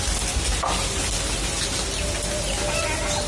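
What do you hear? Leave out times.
White hens clucking softly.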